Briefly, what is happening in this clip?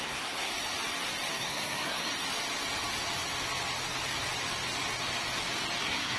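Large sawmill band saw running and cutting a red meranti timber as the log carriage feeds it through: a steady saw and machine noise.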